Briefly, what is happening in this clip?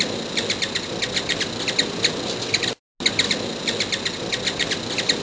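Hummingbirds calling close up.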